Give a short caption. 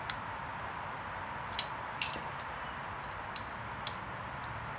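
Hand tools, a ratchet and an Allen key, clicking and clinking against the rocker box bolts on a Harley-Davidson Evolution engine's cylinder head: about nine short, irregular metallic clicks over a steady hiss.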